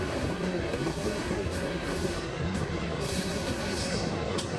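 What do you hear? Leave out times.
Freight train of grain hopper cars rolling past: steady wheel-on-rail noise with clickety-clack and some wheel squeal.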